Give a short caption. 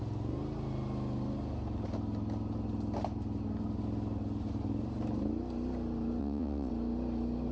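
Quad ATV engines running and revving, their pitch rising and falling repeatedly as the riders work the throttle.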